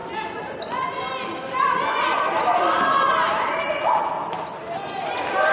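Live court sound of a women's college basketball game in a near-empty gym: a basketball dribbling on the hardwood floor amid players' voices and high squeaks that rise and fall, with the hall's echo.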